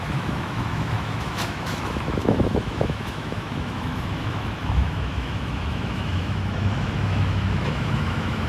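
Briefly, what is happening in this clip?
Street traffic noise.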